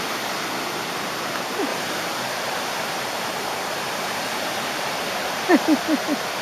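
Steady rushing hiss of flowing river water. Near the end a man gives a short laugh.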